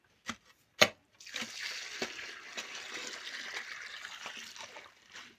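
Three short knocks of a hoe blade striking the loose soil, then water poured from a pot onto the earth of a foundation trench, splashing steadily for about four seconds. The water is poured to soak the soil and settle it.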